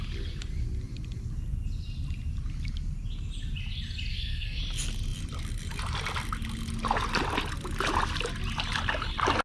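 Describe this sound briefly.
Birds calling again and again over a quiet river.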